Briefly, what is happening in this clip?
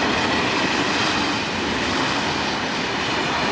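Freight train hauled by an electric locomotive passing close at speed, its long string of covered wagons rumbling and clattering over the rails.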